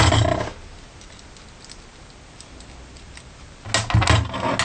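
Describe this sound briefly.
Brass battery terminal clamps and copper pipe clinking and knocking against each other and the bench as they are handled and fitted together, in irregular clicks with short clusters of small metal taps.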